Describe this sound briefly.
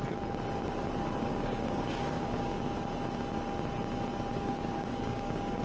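Steady rush of traffic passing on a wet, slushy interstate, with a thin steady tone beneath it.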